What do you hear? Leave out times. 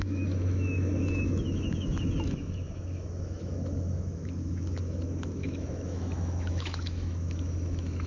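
Shallow floodwater sloshing and splashing as a gill net with fish in it is handled and pulled through it, with scattered knocks.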